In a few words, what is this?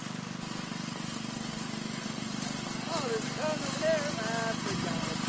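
go-kart engine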